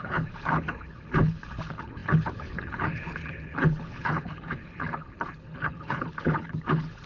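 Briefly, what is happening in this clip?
A kayak paddled through choppy water: waves slap and splash against the hull and the paddle churns the water.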